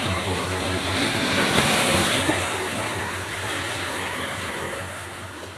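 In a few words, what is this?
sea waves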